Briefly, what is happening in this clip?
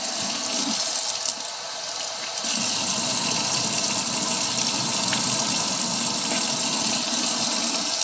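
Kitchen tap running steadily, water pouring into the sink.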